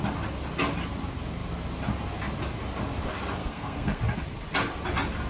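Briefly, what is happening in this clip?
Tracked excavator at work: its diesel engine running steadily under load, with frequent metal clanks and knocks spread through, over a steady hiss.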